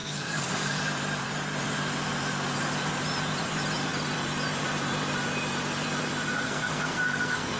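Wood-Mizer LT30 portable band sawmill with its 18 hp engine running steadily under load as the band blade cuts a board from a burr oak log.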